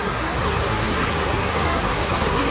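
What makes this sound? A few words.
diesel engine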